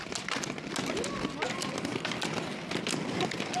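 Ski-pole tips striking asphalt as a group of roller skiers pole along a road: a quick, irregular run of sharp clicks.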